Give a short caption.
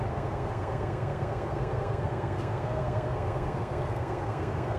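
Inside the car of a Sotetsu 12000 series electric train with Mitsubishi IGBT-VVVF inverters: a steady low hum of the car's equipment while it stands at the platform.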